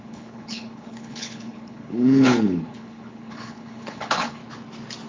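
Chewing and mouth clicks from a person eating, with a short hummed "mmm" about halfway through that rises and falls in pitch, over a steady low electrical hum.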